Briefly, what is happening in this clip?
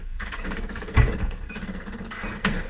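Electric drive motor of a Bright Tech Developments Power Blind bus destination display, whining steadily as it scrolls the letter blinds.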